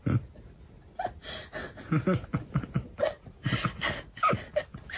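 A person's quiet, breathy, stifled laughter: a string of short huffs and giggles that starts about a second in.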